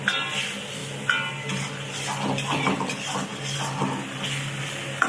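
Metal ladle stirring and scraping vegetables and sauce around a sizzling wok, with three sharp clangs of the ladle against the wok that ring briefly, over a steady low hum.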